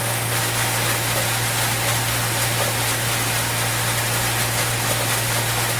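Granular product pouring from an air cart's metering cartridge into a calibration bag while the meter roller turns, a steady rain-like hiss that fades near the end, over a steady low hum.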